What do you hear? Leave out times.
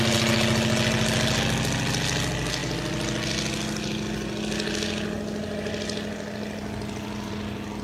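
Propeller-driven biplane flying overhead, its piston engine droning steadily.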